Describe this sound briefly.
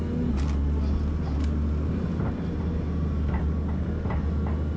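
Volvo EC220DL excavator's diesel engine running steadily under load, with its hydraulics working as the stick rake drags and rakes stump debris, rattling and clanking. Two sharp knocks stand out late on.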